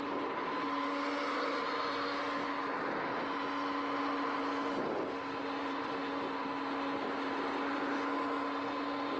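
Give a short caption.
Sur-Ron X electric dirt bike's motor whining at a steady pitch while cruising, over a steady hiss of tyres on wet road and wind.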